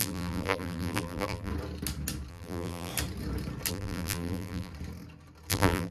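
Two Beyblade Burst spinning tops whirring in a plastic stadium bowl, with a steady hum and many sharp clacks as they strike each other and the walls, and a louder clatter near the end.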